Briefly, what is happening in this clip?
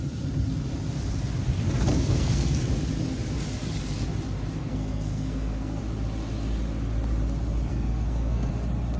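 Car engine and road noise heard from inside the cabin while driving: a steady low drone.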